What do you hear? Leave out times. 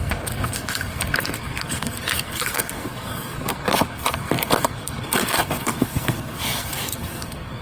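Cardboard cheese box being opened and its wrapped camembert pieces handled.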